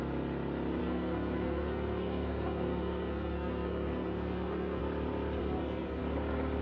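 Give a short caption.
Honda ADV160 scooter's single-cylinder engine running under steady throttle while climbing a dirt road.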